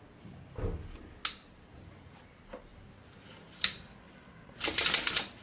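Plastic parts of a vacuum cleaner's cable reel being handled: a soft knock, two sharp clicks, then a brief clattering rattle near the end.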